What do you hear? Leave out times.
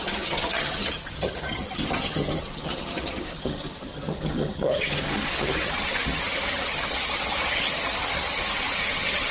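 Water pouring and splashing into a stainless steel kitchen sink as the cooking water is drained from a clay pot of boiled azuki beans, and a tap running into the pot to rinse them.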